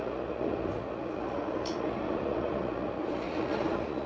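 Tram running on its rails: a steady motor hum over rolling rail noise, with a faint tick about two seconds in.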